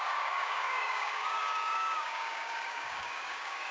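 Theatre audience applauding.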